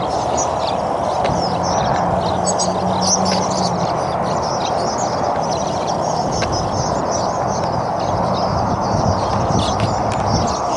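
A huge flock of swallows twittering: many overlapping short, high chirps throughout, over a steady background rush.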